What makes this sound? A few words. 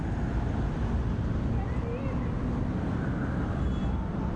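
road traffic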